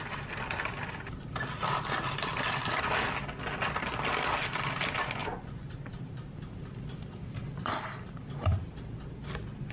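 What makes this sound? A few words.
spatula and bowl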